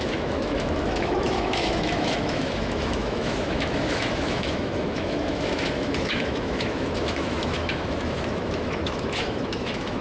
Shore View, Shore Rd, Lamlash, Isle of Arran, UK - Storm Brendan
The sound of the wind making the ropes and other lose bits bash against the masts. Recorded with Zoom H2n.
Scotland, United Kingdom